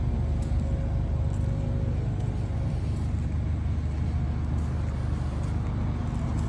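Steady low rumble of motor vehicle noise, even in level throughout.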